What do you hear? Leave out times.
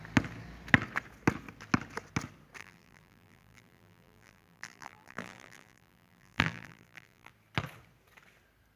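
Basketball bouncing on a concrete court.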